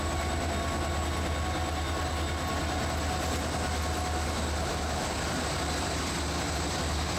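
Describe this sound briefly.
CSX freight train's EMD diesel locomotives, an ex-Conrail SD50 and an SD40-3, pulling out and passing close by: a steady deep engine rumble.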